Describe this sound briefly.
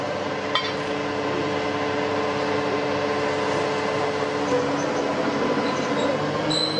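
Diesel engine of a truck-mounted borewell drilling rig running steadily, a loud continuous mechanical drone.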